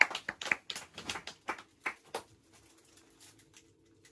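Hand clapping, sharp separate claps that thin out and stop about two and a half seconds in, leaving quiet room tone with a faint steady hum.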